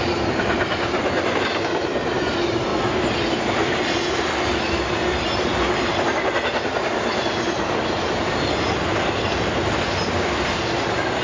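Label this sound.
freight train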